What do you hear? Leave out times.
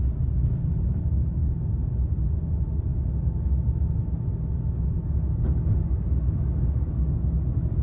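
Cabin noise inside an Airbus A350-900 during takeoff and climb-out: a loud, steady low rumble from its Rolls-Royce Trent XWB engines and the airflow.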